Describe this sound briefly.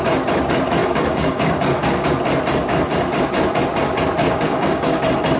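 CNY E960 computerized embroidery machine stitching out a design.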